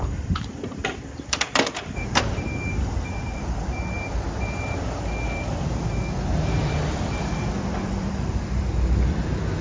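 A few sharp metallic clanks from the truck's side gate and latches, then a forklift's warning beeper sounding about twice a second for several seconds. Under it all is a steady low engine rumble.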